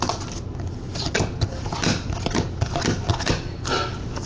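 Football trading cards being flipped through by hand: a run of light, irregular card snaps and slides.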